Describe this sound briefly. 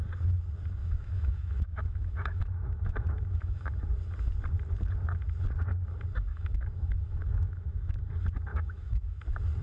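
Windsurf board planing over chop, heard through a boom-mounted camera: wind buffets the microphone in a steady low rumble, with rushing water and spray and frequent small slaps and ticks of water against the board and camera.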